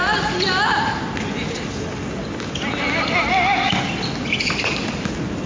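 Footballers calling out to each other across an open court during play, in two spells of shouting, with a sharp knock of a ball being kicked about four and a half seconds in.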